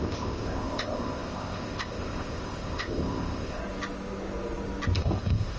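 A clock ticking steadily, about one tick a second, over a faint low steady hum, with a soft low thump near the end.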